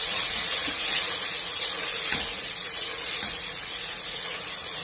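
Sliced onions with garlic and ginger paste sizzling steadily in hot oil in a pot as they are stirred with a silicone spatula, with a few soft knocks of the spatula against the pot.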